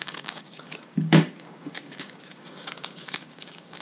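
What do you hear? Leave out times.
Foil Magic: The Gathering booster pack wrapper crinkling and crackling as it is cut open with scissors and pulled apart by hand.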